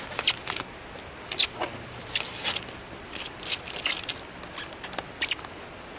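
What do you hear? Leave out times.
Packing tape pulled off the roll and wrapped around a plastic gallon milk jug, heard as irregular short crackles and tearing bursts, with the jug's thin plastic crinkling as it is turned.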